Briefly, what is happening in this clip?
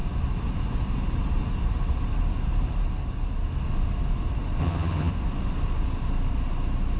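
Steady cabin noise of a car driving along a country road: engine and tyre rumble heard from inside the car, running evenly at a constant speed.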